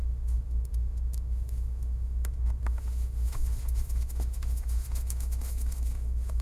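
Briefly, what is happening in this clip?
Scattered small metallic clicks and ticks, bunched in clusters, from a screwdriver working the display hinge screws of a MacBook Pro A1502, over a steady low rumble.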